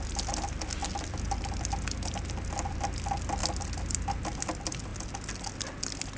La Rochelle, France - Its raining
A constant rain is falling on La Rochelle this morning. Water is falling from a broken roofing.
26 May